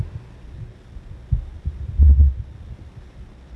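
Camera handling noise: irregular low, dull thumps and rumble as the camcorder is swung around, the loudest a little past the middle.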